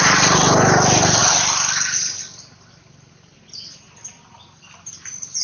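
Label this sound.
bird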